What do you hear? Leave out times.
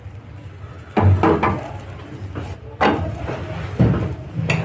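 Metal utensils knocking and clinking against a tawa and dishes as a paratha is turned over: a series of sharp clatters.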